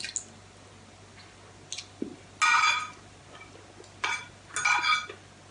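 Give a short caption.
Metal fork clinking and scraping on a plate in a few short, sharp strokes.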